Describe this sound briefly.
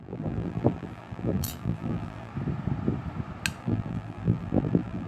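Steel spoon mixing macaroni on a plate: soft scraping and shuffling of the pasta, with four sharp clinks of the spoon against the plate.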